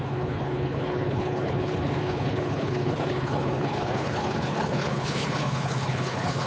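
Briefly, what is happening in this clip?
Union Pacific EMD diesel locomotives pulling a loaded ballast train, their engines running with a steady deep tone that grows louder as they approach and pass.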